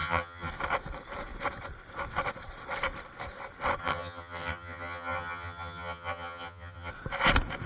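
Irregular rubbing and scraping of clothing and gear against a body-worn action camera as the wader moves, with a louder knock near the end.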